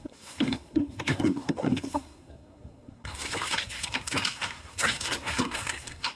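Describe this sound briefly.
Bathroom cleaning sounds: water-like hissing and scrubbing, with many sharp plastic clicks and knocks.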